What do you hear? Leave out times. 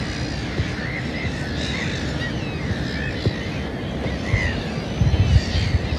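A large flock of gulls calling: a dense, continuous chorus of short squawks and cries over a steady hiss of open air.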